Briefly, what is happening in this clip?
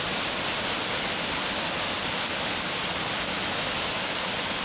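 Small waterfall cascading over rock boulders into a pool: a steady, even rush of falling water.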